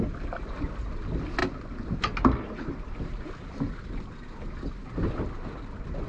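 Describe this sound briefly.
Water slapping irregularly against the hull of a small boat, over wind rumble on the microphone.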